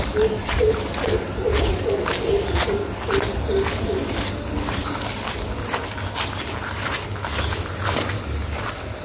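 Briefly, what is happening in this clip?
Footsteps on grass and dirt, walking at an even pace.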